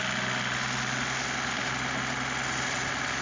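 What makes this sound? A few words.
tractor engine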